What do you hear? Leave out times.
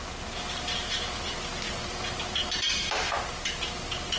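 Hand wrenches working on steel bolts in a steel frame: irregular metallic clicks, clinks and taps as the tools are fitted, turned and repositioned, coming in clusters with short pauses between.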